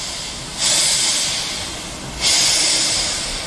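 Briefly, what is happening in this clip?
GWR steam locomotive starting away under a steady hiss of steam.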